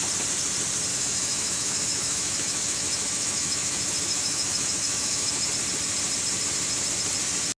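Kartar combine harvester running steadily while its unloading auger pours maize grain into a trailer: steady machine noise with a strong high hiss. It cuts off abruptly near the end.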